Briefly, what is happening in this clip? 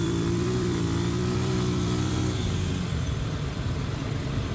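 Quad bike (ATV) engine running with a steady, slightly wavering note.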